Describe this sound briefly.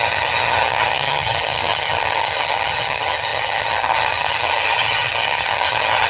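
Steady running noise from inside a moving truck's cab, heard thin and hissy as if through a small speaker, with a faint low hum and a few light clicks.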